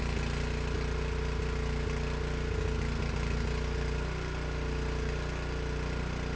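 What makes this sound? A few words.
snowblower engine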